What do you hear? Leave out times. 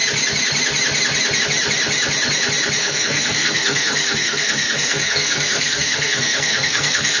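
Electric drill cranking a 1959 Mitsubishi Silver Pigeon scooter's 125cc four-stroke engine. A few short stop-start blips come first.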